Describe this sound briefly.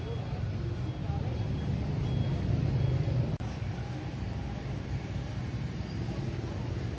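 Busy street-market ambience: motorbike engines running and passing, swelling and fading, with people talking in the background.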